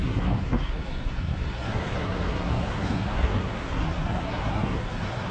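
Strong wind buffeting the microphone over the steady wash of heavy surf breaking against the foot of the cliff.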